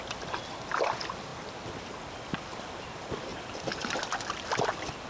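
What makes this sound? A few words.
fish splashing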